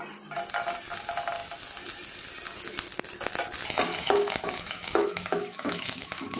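Chopped garlic sizzling in hot oil in a nonstick pan, the sizzle starting about half a second in as the garlic goes in, with light clicks and scrapes of a spatula stirring it.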